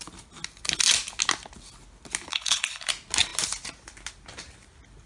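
Wrapper of a Fleer Ultra 2014-15 hockey card pack being torn open and crinkled: a run of sharp rips and crackles, the loudest about a second in, thinning out after about four seconds.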